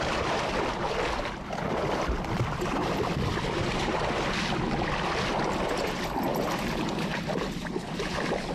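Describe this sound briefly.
Splashing and sloshing of a dog and a person wading through shallow water onto a sandy bank, with irregular knocks and scuffs throughout.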